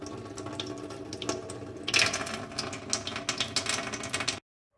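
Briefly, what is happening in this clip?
Kitchen tap running into a stainless steel sink, the stream splashing over and into the copper tubes of a pop-pop steam engine to fill them with water.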